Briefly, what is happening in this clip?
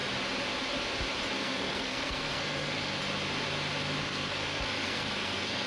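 Steady fan-like hiss with a low hum underneath, and a few faint low thumps.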